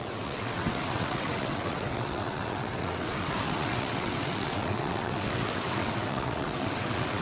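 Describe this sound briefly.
Steady rush of water pouring over a small dam spillway, with wind buffeting the microphone.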